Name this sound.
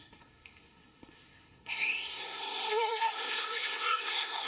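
rotary tool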